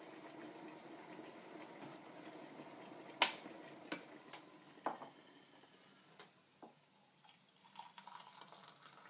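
A steady sound of hot water running that fades out about halfway through. Over it come several sharp clinks of crockery and cutlery, a few at first and then lighter ones.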